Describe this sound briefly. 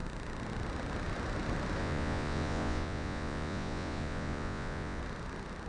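Wind noise: air rushing over an RC glider's onboard camera in flight.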